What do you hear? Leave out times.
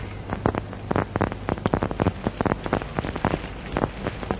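Rolled bamboo-slat mat being pushed and unrolled along the ground.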